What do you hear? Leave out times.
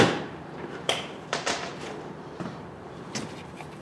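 Impact wrench undoing wheel bolts.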